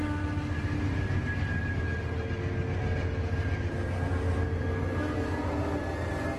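Amtrak passenger train of bi-level Superliner cars rolling past at close range: a steady loud rumble of wheels on rail, with several thin steady high tones running over it.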